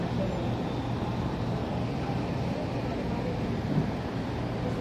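Steady street din: a low rumble of passing motorcycles and auto rickshaws, with indistinct voices and a brief knock about four seconds in.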